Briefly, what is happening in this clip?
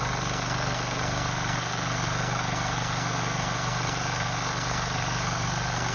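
Rotakt walk-behind rotary tiller's small engine running steadily while its tines till the soil.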